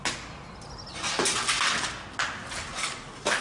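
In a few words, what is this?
footsteps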